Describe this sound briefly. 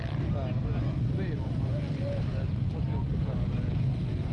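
Enduro motorcycle engines running steadily at low revs, with a crowd of spectators talking over them.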